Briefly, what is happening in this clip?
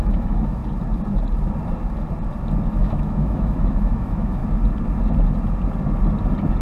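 Car engine and tyre noise heard from inside the cabin while driving at a steady pace along a gravel forest road, a low, even rumble without big revs.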